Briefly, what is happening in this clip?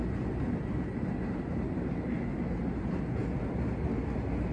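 MBTA Red Line subway car running through a tunnel after pulling out of a station, heard from inside the car: a loud, steady rumble of wheels on rail, with a faint high whine above it.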